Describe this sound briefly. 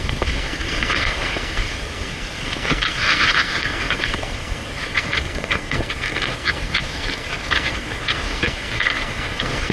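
Cross-country skis and poles on snow: an irregular string of sharp clicks, with a couple of brief swishes.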